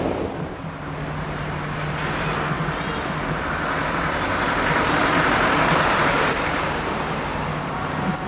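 City street traffic: a steady hum of vehicles, with one passing vehicle swelling and fading about halfway through.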